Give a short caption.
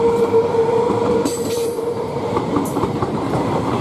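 Old-model EMU electric local train passing close at speed: wheels clattering over the rails under a dense rumble, with steady whining tones, some sliding in pitch.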